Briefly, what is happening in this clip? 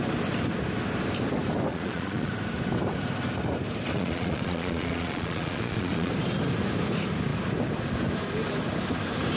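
Wind rushing over the microphone of a moving motorbike, with the bike's engine and road and traffic noise running steadily underneath.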